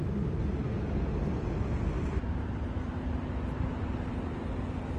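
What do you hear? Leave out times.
Road traffic: London buses and cars passing on a busy street, with engine running and tyre noise throughout.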